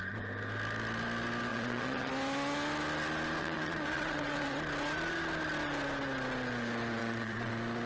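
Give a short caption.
Pit bike's single-cylinder engine heard from onboard at high revs.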